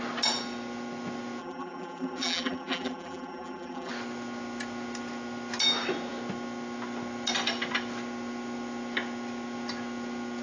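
Steady electrical hum with a scattering of sharp metallic clinks and clanks from hand tools and parts being worked at a truck's front wheel hub and steering knuckle.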